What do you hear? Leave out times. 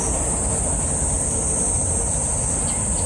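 Steady high-pitched drone of a summer insect chorus, over a faint low rumble.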